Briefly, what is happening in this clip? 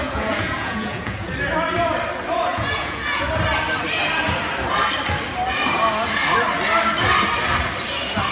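Basketball being dribbled on a hardwood gym court, short sharp bounces over steady crowd chatter and shouts that echo in a large gymnasium.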